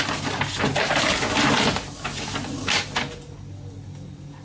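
A folded paper sheet rustling and crackling as it is opened out and handled, with one sharp crackle about three seconds in.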